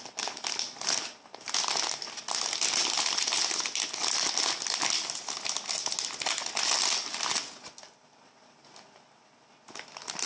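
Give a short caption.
Clear plastic wrapping crinkling as it is handled and pulled off a toy pistol, in several long stretches with short pauses between.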